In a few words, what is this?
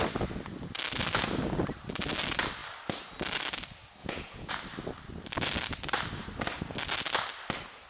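fireworks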